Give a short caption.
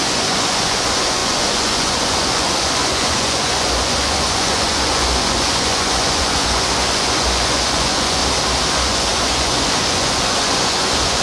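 A steady, even rushing noise with no breaks, brightest in the upper range.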